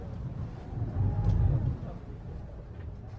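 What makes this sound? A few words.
boat engine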